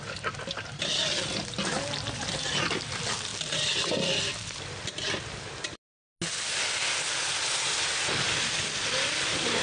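Hot cooking oil frying in a pan: a loud sizzle with crackling pops, which cuts out for a moment about six seconds in and returns as a steady, even sizzle.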